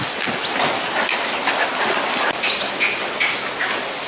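Horses' hooves beating on the sand footing of a riding arena, an irregular run of hoofbeats.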